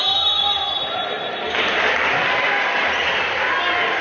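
Live sound of a girls' basketball game in a school gym: crowd and player voices over the ball bouncing on the hardwood floor. The sound jumps abruptly just under two seconds in.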